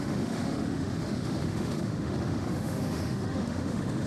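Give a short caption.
Many motorcycle engines running as a column of bikes rides slowly past one after another, blending into one continuous engine noise.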